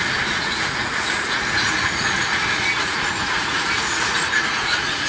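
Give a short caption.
Shantui crawler bulldozer working, its steel tracks squealing and clanking continuously over the running engine.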